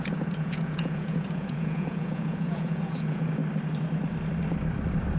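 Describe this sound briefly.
A crane's diesel engine idling steadily, with scattered light clicks and scrapes as a hand tool knocks caked dirt off a jib lattice pin connection.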